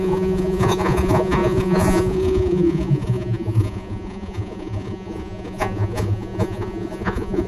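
Loadmaster rear-loader garbage truck running its packer on bulk waste: the engine is held at raised revs while the hydraulics work, with cracking and a loud knock as the load is crushed. About 2.8 seconds in, the engine winds down to a lower idle. Near the end a higher metallic squeal starts as the packer moves again.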